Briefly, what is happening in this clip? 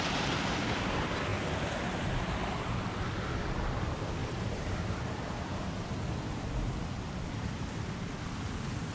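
Rushing water by a garden pond.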